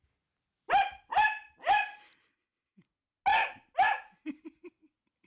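Basset hound barking: three sharp barks in quick succession about half a second in, then two more after a short pause, followed by a few quieter short low sounds and another bark near the end.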